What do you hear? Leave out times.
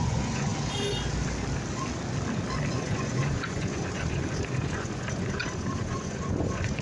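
Motorcycle riding in traffic: a steady engine and road rumble.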